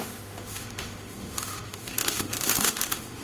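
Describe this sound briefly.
Grocery packs being handled in a wire shopping trolley: plastic and cardboard packaging crinkling.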